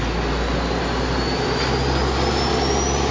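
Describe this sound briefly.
Street noise.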